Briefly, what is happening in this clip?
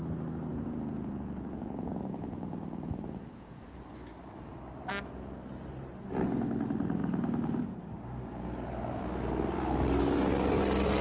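Heavy truck's diesel engine running, its pitch rising and falling as it pulls and changes speed.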